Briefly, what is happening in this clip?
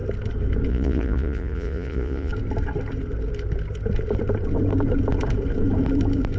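Muffled underwater sound heard by a camera below the surface.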